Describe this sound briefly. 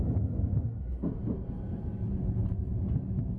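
Interior sound of a Bombardier Incentro tram accelerating: the traction motor whine climbs steadily in pitch over a running rumble that grows louder.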